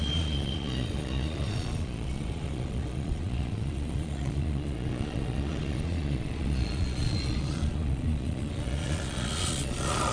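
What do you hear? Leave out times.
Double-stack intermodal freight train rolling past: a steady low rumble of wheels on rail, with thin high wheel squeals coming and going.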